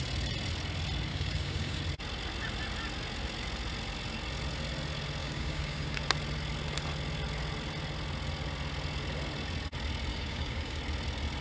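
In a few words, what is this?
crane engine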